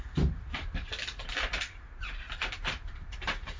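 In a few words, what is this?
card pack wrapper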